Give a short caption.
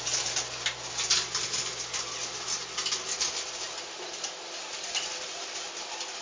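Sheets of newspaper rustling and crinkling as they are handled and spread out, in quick irregular crackles.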